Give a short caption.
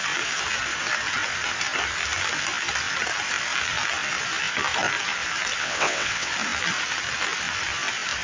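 Rain falling steadily onto a muddy puddle, a dense hiss of countless drops splashing on the water surface.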